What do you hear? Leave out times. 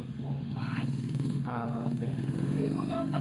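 A man talking, over the steady low hum of a motorcycle engine idling.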